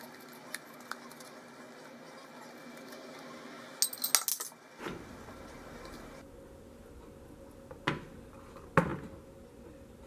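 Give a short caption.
A metal vegetable corer working out the centre of a zucchini, with scattered light clicks.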